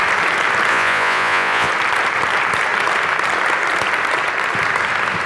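Audience applauding: steady, dense clapping from many people.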